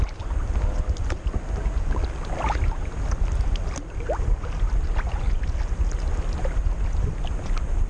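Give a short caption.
Wind rumbling on a small action camera's microphone mounted on a sea kayak, with scattered light splashes and drips of water from paddle strokes.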